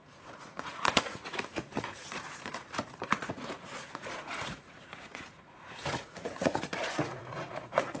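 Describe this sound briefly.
Clear plastic packaging crinkling and crackling as it is handled and pulled off a plastic candy container, in two stretches of dense crackles after a few small clicks.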